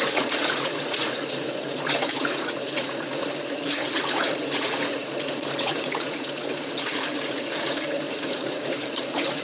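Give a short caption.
Small plastic top-loading washing machine agitating a load of clothes in water.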